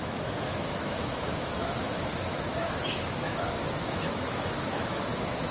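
Fast-flowing muddy floodwater rushing in a steady, even roar with no breaks.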